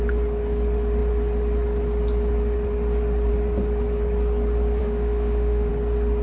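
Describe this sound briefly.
A steady single-pitched electrical tone, fairly high, sits over a low mains-like hum and a faint background hiss. No brushing or other events stand out.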